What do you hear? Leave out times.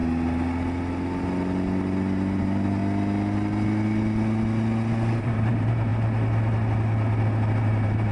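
Suzuki GSX1300R Hayabusa's inline-four engine heard from the bike under way, its note rising steadily as it accelerates.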